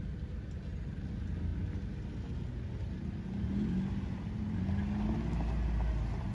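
Suzuki Sierra four-wheel drive's engine pulling the vehicle slowly over deep ruts, the revs rising and falling from about three seconds in.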